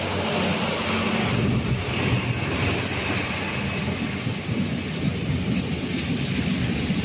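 Steady rain hissing, with a truck's engine rumbling heavily as it drives past, its tyres swishing through the water on the flooded road. The low rumble builds about a second in.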